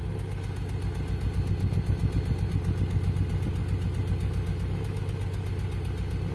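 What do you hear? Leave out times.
Toyota Soluna four-cylinder exhaust at the tailpipe, idling with an uneven "blub blub blub" beat: the engine is misfiring (running rough), which the mechanic suspects is caused by faulty spark plug wires.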